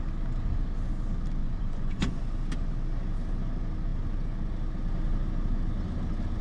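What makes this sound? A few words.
truck engine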